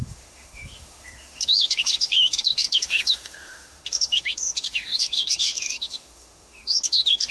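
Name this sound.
songbird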